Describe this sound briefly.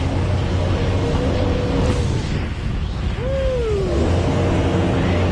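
Engine of a Ferrari-bodied water car roaring as it runs fast over the sea. Its pitch rises and falls as the throttle changes, with water rushing and spraying against the hull.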